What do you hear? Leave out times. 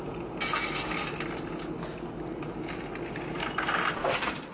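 Nuts rattling and clattering in steel bowls as they are handled and poured, a busy run of small hard clicks and knocks.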